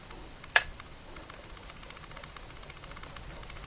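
Pencil scratching on paper in short strokes, drawing hatch lines. A single sharp click comes about three-quarters of a second in.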